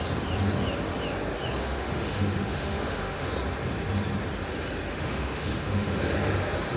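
Outdoor ambience: small birds chirping, many short calls a few times a second, over a steady low rumble.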